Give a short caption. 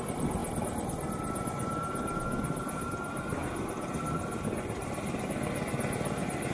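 Beta Technologies' Ava electric eVTOL prototype hovering low with its rotors running: a steady rushing noise with a fast, fine pulsing beat from the blades.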